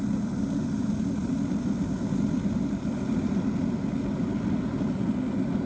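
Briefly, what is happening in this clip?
SpaO2 swimming-pool aerator jetting aerated water into the pool.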